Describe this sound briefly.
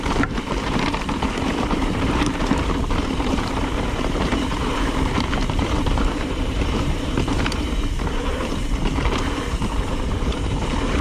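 Wind rushing over an action-camera microphone as a full-suspension mountain bike rolls fast downhill on knobby tyres over sandy dirt singletrack, with steady rolling noise and scattered small rattles and clicks from the bike.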